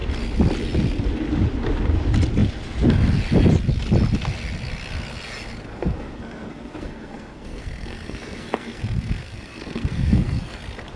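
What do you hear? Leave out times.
Wind buffeting the microphone in uneven low rumbles.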